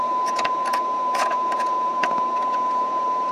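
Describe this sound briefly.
Steady 1 kHz test tone from the Yaesu FT-747GX receiver, heard under a layer of receiver hiss, with scattered small clicks. The tone is a weak test signal being received while the receiver's coils are aligned to cure poor receive sensitivity.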